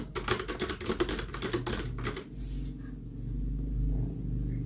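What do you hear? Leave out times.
Fast typing on a keyboard with round typewriter-style keycaps.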